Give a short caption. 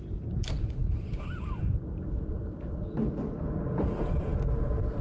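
Handling noise from a spinning rod and reel.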